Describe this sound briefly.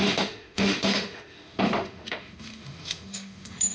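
Sharp metal-on-metal hammer strikes on a socket used as a drift, beating the needle bearings out of roller rocker arms held in a bench vise.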